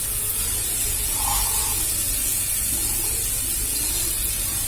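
Cumin seeds sizzling in hot oil with a steady hiss as they are tempered.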